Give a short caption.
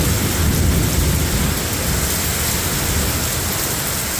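Torrential rain pouring steadily in a severe thunderstorm.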